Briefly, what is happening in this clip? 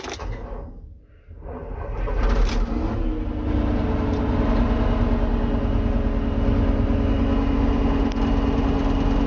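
A few clicks and clunks of cab controls.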